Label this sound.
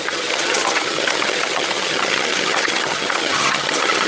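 excavator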